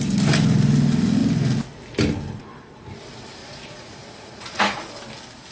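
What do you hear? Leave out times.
Beaten eggs frying in a nonstick pan, sizzling.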